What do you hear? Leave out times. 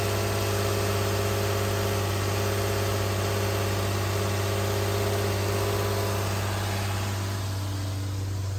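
A 2007 Nissan Altima's 3.5-litre V6 idling steadily at an even pitch.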